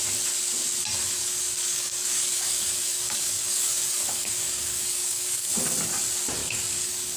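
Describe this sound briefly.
Sliced vegetables (cabbage, jicama, carrot) sizzling in a hot pan while being stirred and mixed, with the utensil scraping and clicking against the pan every so often.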